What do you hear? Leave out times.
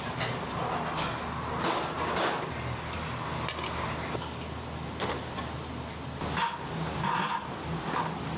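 A steady low mechanical hum with scattered knocks and clatter over it.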